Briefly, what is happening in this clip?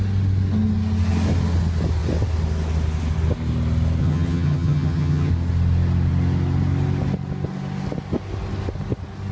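Rover K-series-engined MG Midget running under way, heard from the open cockpit: the engine note climbs in pitch as the car accelerates, with several brief dips and drops where the driver lifts off or changes gear.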